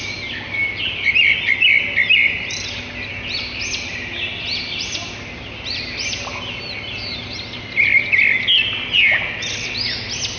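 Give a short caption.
Small birds chirping and calling over one another: a dense run of short rising-and-falling chirps.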